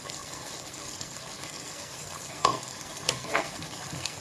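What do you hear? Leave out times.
Pan of igado, a pork and liver stew, sizzling steadily and faintly while being stirred.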